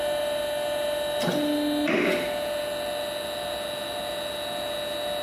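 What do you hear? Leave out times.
Hydraulic power unit's electric pump running with a steady hum.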